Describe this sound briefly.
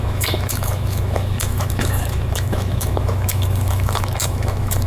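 Close-miked eating: biting and chewing curried mutton off the bone with fingers and rice, many small sharp clicks and crunches in no set rhythm. A steady low hum runs underneath.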